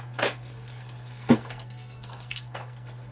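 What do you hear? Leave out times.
Cutlery clinking and scraping against plates and dishes during a meal.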